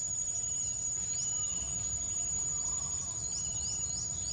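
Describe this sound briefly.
A steady high-pitched insect drone.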